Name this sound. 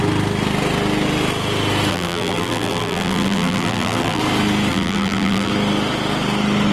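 lawn mower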